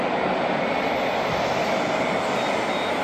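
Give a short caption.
Steady mechanical rumble and whir of radio-controlled scale model trucks and a model wheel loader driving around.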